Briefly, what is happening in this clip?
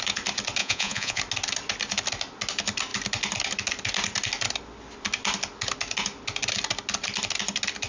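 Fast typing on a Keychron low-profile mechanical keyboard: dense streams of key clicks. First it is fitted with new white low-profile keycaps, which sound a bit more thumpy.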